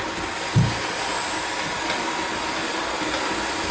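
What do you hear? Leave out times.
Roomba 675 robot vacuum starting a spot clean on carpet.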